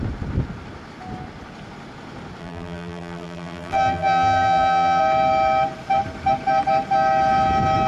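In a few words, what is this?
horn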